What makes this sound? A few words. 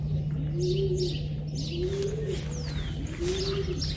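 pigeon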